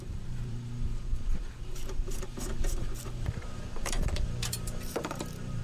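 Metal clinks and clanks of the engine hoist chain and the hanging V8 engine knocking against the engine bay as it is worked free, over a steady low hum. The loudest are a few sharp knocks past the middle.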